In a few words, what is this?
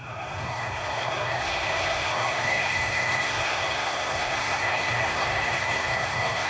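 hair dryer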